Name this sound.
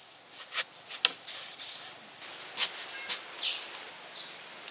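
birds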